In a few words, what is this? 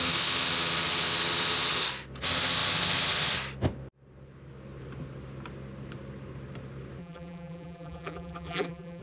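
cordless ratchet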